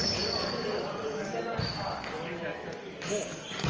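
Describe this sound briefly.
Table tennis players moving between points on a wooden sports-hall floor: three sharp knocks.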